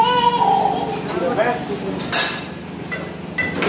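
Indistinct voices of a family talking in a small room, a child's high voice bending in pitch in the first second, with a short clatter like steel plates being handled about two and a half seconds in, over a steady low hum.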